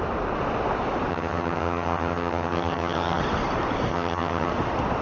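Steady rushing of a shallow, fast mountain river running over a stony riffle.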